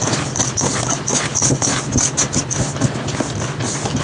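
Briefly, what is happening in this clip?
Dry flour mixture with chopped chocolate and nuts being stirred in a stainless steel mixing bowl: irregular scraping and light clicks of the utensil against the bowl.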